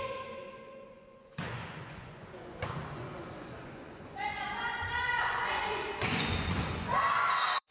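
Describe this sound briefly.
Volleyball rallies in a reverberant sports hall: a few sharp, echoing hits of the ball.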